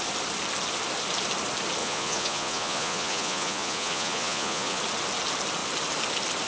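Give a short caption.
Steady rain falling: an even hiss with the patter of many small drops, unchanging throughout.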